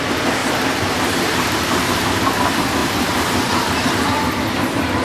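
Three-rail O-gauge model train running past close by, its wheels and motor making a steady rumble on the track.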